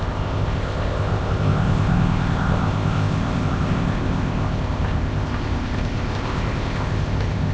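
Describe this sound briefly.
Highway traffic.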